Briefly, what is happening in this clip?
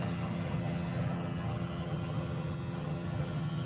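USB mini dishwasher running its vibration cycle in a sink of soapy water: a steady low electric hum.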